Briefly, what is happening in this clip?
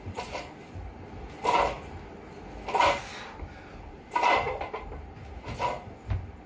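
Plate-loaded multi-grip bar knocking and clanking with each movement of a seated overhead press.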